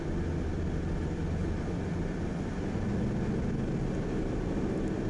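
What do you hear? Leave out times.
Steady running of vehicle engines as pickup trucks tow a stuck Jeep through soft sand.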